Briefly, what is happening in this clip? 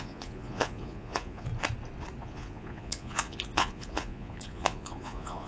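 Close-miked biting and chewing of frozen fruit ice pops.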